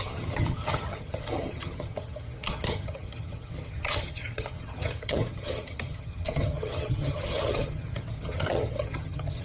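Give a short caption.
Cardboard packaging being handled and opened: scattered light taps and clicks of the card flaps.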